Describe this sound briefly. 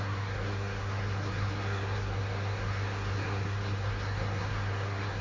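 A steady low electrical hum with a faint hiss underneath: room tone.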